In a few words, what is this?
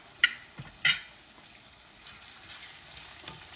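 spoon and frying pan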